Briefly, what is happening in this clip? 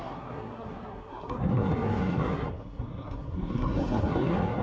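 Wind rushing over an action camera's microphone in flight under a tandem paraglider.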